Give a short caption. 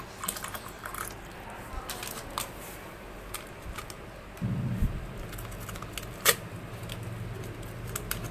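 Small clicks and handling noises as a flask is tipped over a mug and a green tea sachet is handled and opened.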